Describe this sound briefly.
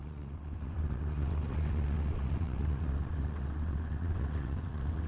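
BMW R1200GS motorcycle cruising on a paved road.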